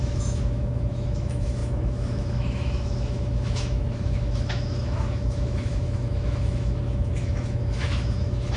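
Room tone: a steady low hum with a thin steady tone above it, and a few faint scattered clicks and knocks.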